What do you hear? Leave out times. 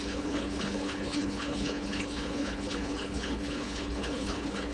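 Calf sucking and slurping milk from the rubber teat of a hand-held feeding bottle, over the steady hum of a milking machine running.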